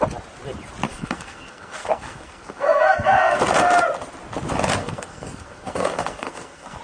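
Asil gamecocks sparring in training: wings flapping and feet scuffing on bare dirt in short knocks and rustles, with one held rooster crow about three seconds in.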